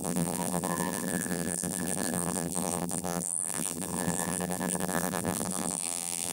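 Fingers pressing and patting soft bread dough in a round metal pan: faint soft pats and rubbing, with a couple of brief scuffs. A low steady hum runs underneath.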